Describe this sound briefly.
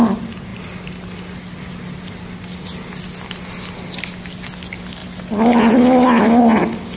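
Stray cats meowing while being fed a squeezed-out cat treat.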